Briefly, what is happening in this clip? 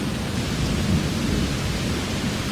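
Heavy downpour hissing steadily.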